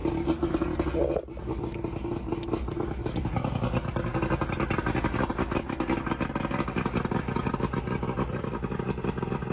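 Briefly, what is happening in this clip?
Johnson V4 two-stroke outboard motor running on flush muffs fed by a garden hose, rinsing salt water out of its cooling system.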